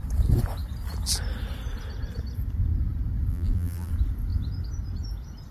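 Wind buffeting the phone's microphone in a low, uneven rumble, with small birds chirping in short high notes through the second half and a brief click just over a second in.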